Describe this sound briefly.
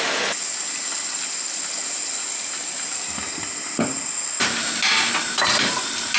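Chopped vegetables sizzling gently in olive oil in a pot as they sweat without browning.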